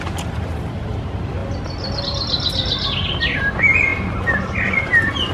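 A songbird singing: a fast run of repeated notes falling in pitch about one and a half seconds in, then a few warbled notes near the end.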